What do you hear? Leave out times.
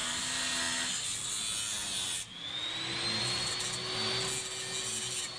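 Angle grinder working steel.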